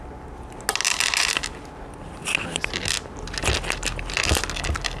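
Cooked meat being torn apart by hand on a plate, with a dense crackling about a second in. Scattered clicks and a few soft knocks follow as a corgi takes the food from the fingers.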